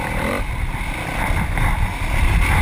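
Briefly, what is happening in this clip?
Yamaha WR450F's single-cylinder four-stroke engine revving up and down as the dirt bike is raced off-road.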